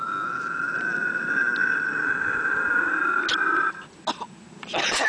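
A young man's voice sliding up into a high falsetto squeal that is held for about four seconds and then breaks off. Near the end comes a short loud scuffle and thump as the Indo balance board slips out from under him and he falls onto the mat.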